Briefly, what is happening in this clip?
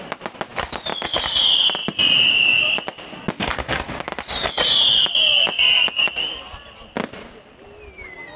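Fireworks display going off: dense crackling and bangs throughout.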